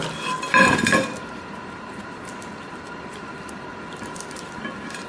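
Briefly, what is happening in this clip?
A whole raw chicken being turned over on a white plate.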